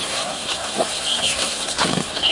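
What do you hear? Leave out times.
A sow nursing her two-week-old piglets in straw: soft pig grunts and straw rustling.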